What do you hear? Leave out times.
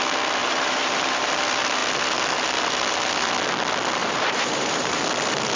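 Powered paraglider trike's engine and propeller running steadily in cruising flight, heard from on board, with rushing airflow over the microphone.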